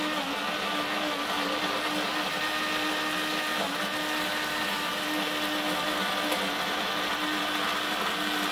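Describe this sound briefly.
Handheld electric immersion blender running steadily with a motor whine as its blade churns pancake batter in a stainless steel bowl.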